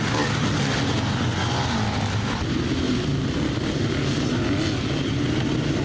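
A pack of enduro motorcycles racing together at full throttle, many engines blending into one loud, dense, steady sound that changes abruptly about two and a half seconds in.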